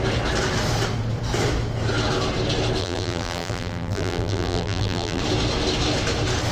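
Electric drain snake running, its spinning spring-steel cable rattling steadily as it is fed by hand into a clogged floor drain, over a constant low motor hum.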